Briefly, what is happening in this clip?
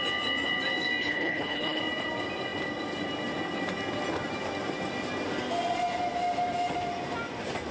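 Ride aboard a park steam train: the carriages rattle and clatter steadily along the track.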